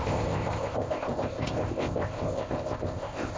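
Black plastic slotted spoon stirring sticky melted marshmallow in a pot, rubbing and scraping against the pan in quick, repeated strokes. A steady low hum runs underneath.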